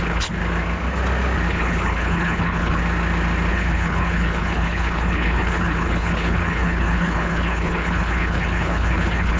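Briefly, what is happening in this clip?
Engine of a self-loading concrete mixer running steadily at idle.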